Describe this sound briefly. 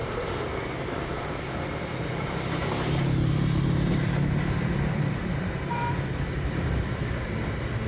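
Road noise heard from a moving motorbike in traffic: a steady rush of engine, tyres and wind.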